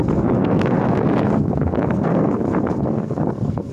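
Wind buffeting the microphone, loud and uneven, easing slightly near the end.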